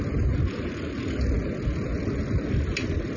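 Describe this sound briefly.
Bicycle being ridden along a street, giving a steady rolling rumble with scattered clicks and rattles.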